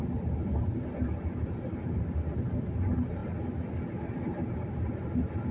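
Steady low rumble of a car cruising at highway speed, tyre and road noise heard from inside the cabin.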